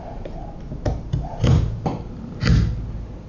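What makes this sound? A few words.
hand tool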